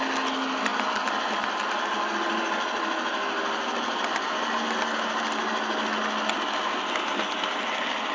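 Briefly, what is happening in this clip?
Model train running along the track, its small motor and wheels making a steady running noise close to the camera riding on it.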